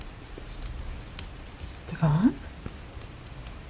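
Light, scattered clicks of metal knitting-needle tips tapping against each other as stitches are purled on circular needles.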